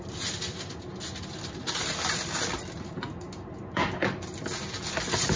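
Aluminium foil crinkling as a sheet is pulled out and handled, then torn off against the serrated edge of its box about three and a half seconds in, with a sharp snap and a few smaller clicks.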